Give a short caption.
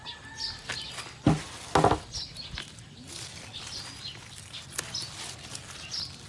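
Red leaf lettuce leaves being picked by hand: soft rustling and small snaps, with repeated faint high ticks.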